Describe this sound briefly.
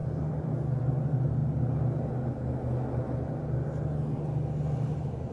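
Steady low hum inside a Leitner six-seat gondola cabin travelling on the rope.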